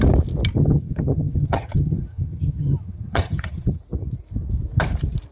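Sharp striking blows at a steady pace, about one every one and a half seconds, over a constant low rumble.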